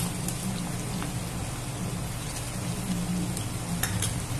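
Chopped onions and tempering spices frying in oil in a kadai with a steady sizzle, with scattered light clicks and two sharper ones about four seconds in.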